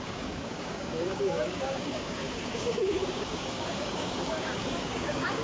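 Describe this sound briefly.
Steady rushing of flowing river water, with faint voices of people talking a few times.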